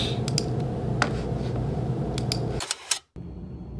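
Scattered clicks of laptop keys and trackpad over a steady low room hum. About three seconds in the sound cuts out briefly, and a quieter steady background follows with two sharp clicks near the end.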